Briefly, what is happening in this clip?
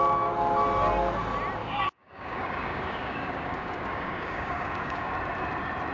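Steady, loud vehicle engine noise at a roadside.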